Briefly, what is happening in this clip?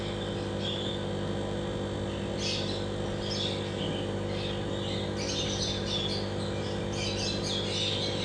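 Steady low hum of an aquarium air pump driving a sponge filter.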